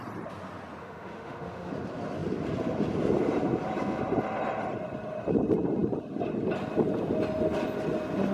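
Vintage Liverpool Corporation Tramways double-deck tram 762 running along the track past the listener, its wheels and running gear rumbling louder as it comes close. A steady high-pitched squeal from the wheels sets in near the end as the tram rounds the curve.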